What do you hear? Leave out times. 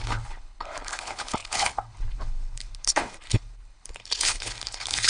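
Hands tearing open a hockey trading-card pack wrapper and crinkling it, in irregular rustling bursts.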